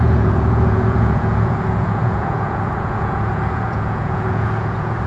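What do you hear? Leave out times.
Steady low hum of a motor vehicle running.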